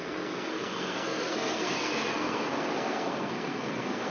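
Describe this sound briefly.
City street traffic: a steady hiss of road noise.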